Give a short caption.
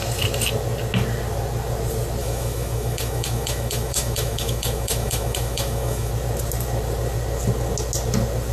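Mostly quiet with a faint steady hum.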